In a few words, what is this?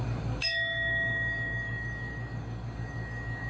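singing bowl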